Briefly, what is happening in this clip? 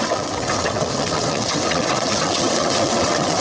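Load of large river stones sliding and tumbling out of a tipping dump truck's raised bed, a continuous loud clattering and grinding of rock on rock and steel, with a low rumble underneath.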